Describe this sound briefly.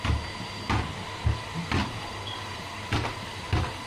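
Henry canister vacuum cleaner running steadily with its motor whine, its floor tool sweeping up scattered confetti from a laminate floor.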